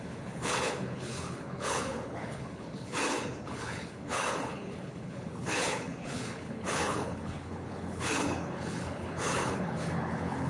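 A man breathing forcefully and rhythmically through a kettlebell snatch set: a short, sharp, hissing breath about every second and a bit, one per snatch rep, about ten in all.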